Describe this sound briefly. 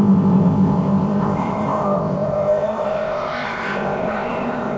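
Race car engine heard from inside the cockpit under racing load.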